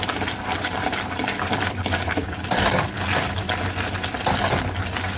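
Thick masala paste bubbling and spluttering in a kadai, with irregular pops, a few louder ones in the middle, over a steady low hum.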